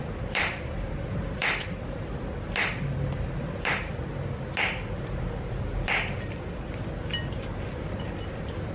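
Kitchen knife slicing a small cucumber on a plastic cutting board: six sharp clicks about a second apart, each as the blade strikes the board.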